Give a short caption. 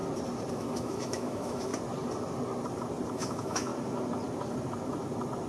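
Steady background hiss of outdoor ambience.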